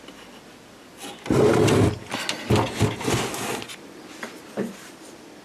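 Handling noise: a rough scrape or rub for about half a second, then a sharp knock about a second later, followed by a few lighter knocks and rubs and one last small knock.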